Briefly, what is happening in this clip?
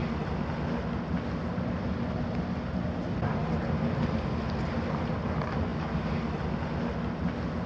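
Steady wind noise on the microphone with a low, constant hum underneath.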